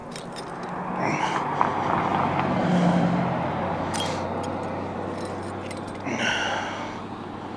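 A car passing on the road beside the bridge, swelling up and fading away over a few seconds. Light metallic clinks come from the magnet-fishing magnet, its carabiner and rope being handled.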